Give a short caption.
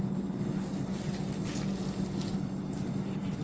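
A plastic bag of mayonnaise and ketchup sauce being squeezed out through a cut corner: faint crinkles, clicks and squishes over a steady low hum.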